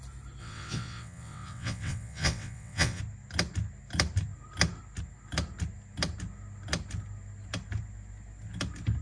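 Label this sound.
solenoid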